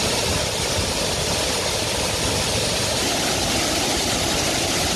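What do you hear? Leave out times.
Sai Yok Noi waterfall pouring over rock ledges: a steady rush of falling water.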